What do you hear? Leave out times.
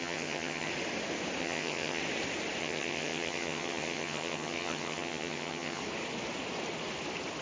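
Shallow mountain stream running over rocks.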